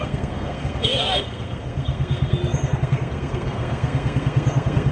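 A vehicle engine running close by with a rapid low throb that grows louder over the last few seconds. Voices call out, and a brief shrill tone sounds about half a second in.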